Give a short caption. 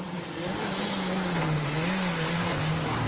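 Race car engines revving hard under acceleration, the pitch climbing and dropping with gear changes, in several short clips cut together, with some tire squeal.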